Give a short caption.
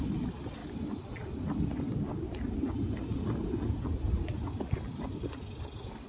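A steady, high-pitched insect chorus buzzing without a break, with footsteps on a dirt trail faintly underneath.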